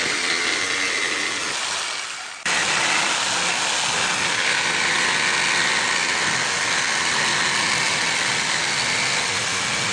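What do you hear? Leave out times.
Electric jigsaw cutting through a wooden board: the steady, high buzz of the motor and reciprocating blade in the wood.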